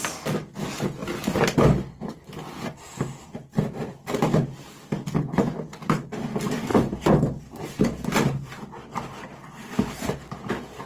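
Scissors blade slitting the packing tape along a cardboard box's seam, with a run of irregular scrapes, tape rasps and cardboard knocks as the box is cut open.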